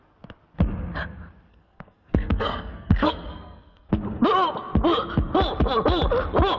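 Punches landing in a boxing fight: a few dull, heavy thuds, then from about halfway a rapid run of short, repeated shouts.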